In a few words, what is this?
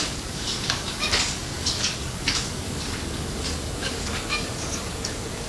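finch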